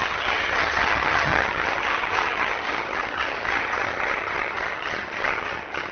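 Applause from a small seated audience, a dense patter of many hands clapping that dies away near the end.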